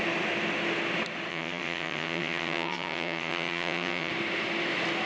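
Steady drone and hiss of the ventilation blowers that keep an air-supported sports dome inflated, with a steady low hum, and a few short knocks.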